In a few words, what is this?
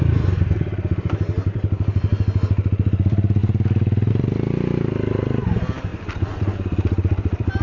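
motorcycle engine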